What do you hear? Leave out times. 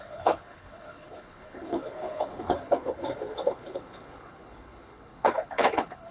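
Irregular knocks, clicks and rattling of plastic and metal parts as the inside of a dot-matrix printer is handled with a screwdriver.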